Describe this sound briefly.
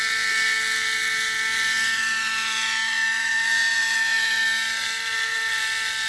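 Radio-controlled coaxial helicopter in flight, its Webra 50 two-stroke glow engine running at a steady high pitch.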